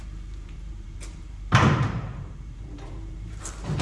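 Metal clanks from the winch and auger extension of a New Holland 355 feed grinder being worked by hand. There is a single sharp clank about two seconds in, and a longer clatter near the end.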